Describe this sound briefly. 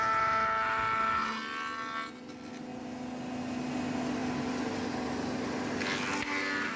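Woodworking machines running steadily with a hum.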